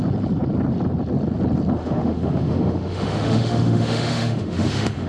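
Engine and propeller of a modified Cessna 170B taildragger on a short landing, a steady drone mixed with heavy wind rumble on the microphone. The propeller hiss swells for about two seconds past the middle as the plane passes closest and settles onto the runway.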